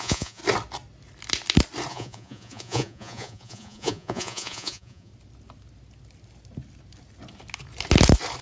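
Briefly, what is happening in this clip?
Clear glitter fishbowl slime full of plastic beads being pressed, squeezed and kneaded by hand. It gives irregular bursts of sticky handling noise with short pauses between squeezes.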